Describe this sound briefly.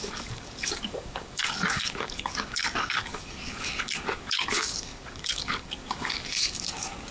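Close-miked chewing of raw beef bibim noodles with crisp pear slices and laver: wet, clicky mouth sounds and crunching bites.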